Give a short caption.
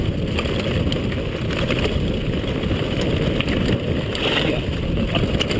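Wind buffeting a handlebar-mounted camera's microphone as a mountain bike rides fast down a rough dirt trail, with tyre rumble and the odd rattle from the bumpy ground.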